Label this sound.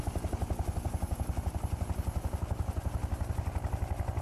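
helicopter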